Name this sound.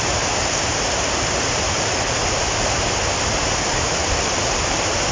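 background noise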